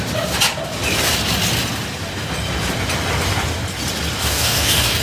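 Freightliner freight train's wagons rolling over the level crossing: a steady heavy rumble with a few sharp clanks from the wheels and couplings.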